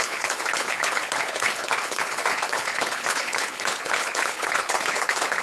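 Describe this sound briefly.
Audience applauding steadily, many hands clapping in a small room.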